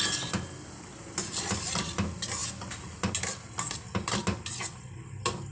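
Metal spoon stirring shrimp and onion in a stainless steel pot, scraping and clinking irregularly against the pan's sides and bottom, with one sharper knock near the end.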